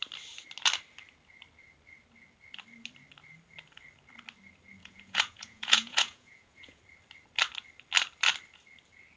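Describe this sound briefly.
A 3x3 Rubik's cube being turned by hand: quick plastic clacks of the layers snapping round, in irregular bunches with short pauses between.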